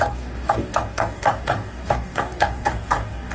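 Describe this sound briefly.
Chef's knife chopping green onion on a wooden cutting board.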